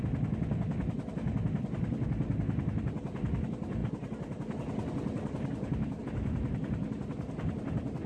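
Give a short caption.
Helicopter in flight heard from inside its open-door cabin: the loud, rapid, steady thumping of the rotor blades.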